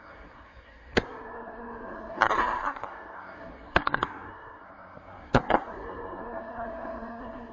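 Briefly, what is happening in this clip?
Consumer aerial fireworks bursting overhead.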